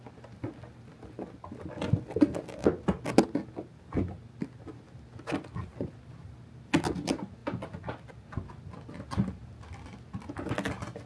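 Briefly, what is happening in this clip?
Kittens' paws and claws scrabbling on a felt cat cave: irregular soft taps, patters and scratches as they clamber about.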